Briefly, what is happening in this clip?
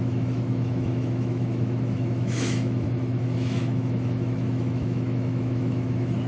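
Steady low machine hum throughout.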